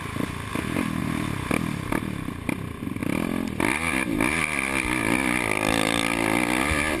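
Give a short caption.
Suzuki LT-R450 quad's 450cc single-cylinder four-stroke engine running hard under the rider, its pitch rising and falling as the throttle is worked.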